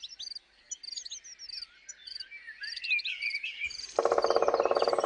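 Channel logo sting made of high chirping, bird-like calls and short repeated blips; about four seconds in, a loud buzzy, pulsing tone comes in and holds.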